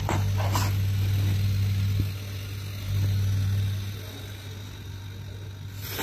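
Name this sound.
refrigerator compressor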